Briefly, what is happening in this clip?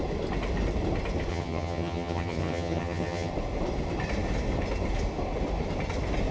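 Freight train of covered NMG wagons passing close by at speed: a steady clatter of wheels over rail joints and rumble of the wagons.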